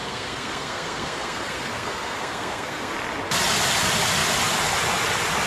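Steady rushing of a hill river in spate after heavy rain. About three and a half seconds in, a louder, brighter splashing takes over: runoff pouring in small cascades over an eroded earth bank onto stones.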